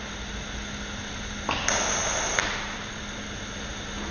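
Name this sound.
TIG welding arc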